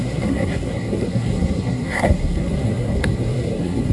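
Inline skate wheels rolling on a smooth concrete parking-garage deck: a steady low rumble, with three sharp clicks.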